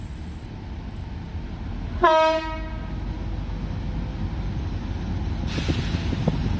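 A train horn sounds one short, loud blast about two seconds in. Near the end the rushing noise of an approaching train starts and builds.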